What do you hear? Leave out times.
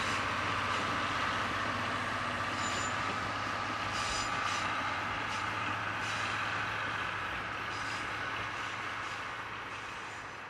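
A DE15 diesel locomotive hauling trolley-train coaches, passing by.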